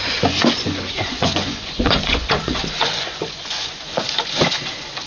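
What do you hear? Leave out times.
Dry straw rustling and crackling as it is scooped up by hand and pressed into a container, with irregular sharp crackles and knocks.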